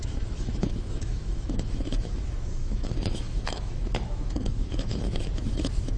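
Small balls being played with in the hand, knocking together in a run of irregular sharp clicks over a low steady hum.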